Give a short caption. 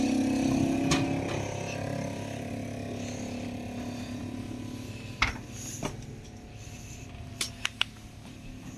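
Scattered knocks and footfalls on wooden steps and a gangway as bags are carried aboard a houseboat.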